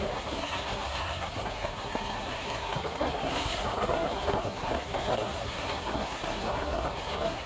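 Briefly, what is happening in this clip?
Passenger train running at speed, heard from on board the coach: a steady rumble and rush with the wheels clicking over rail joints now and then.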